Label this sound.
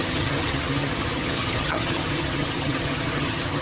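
frying meat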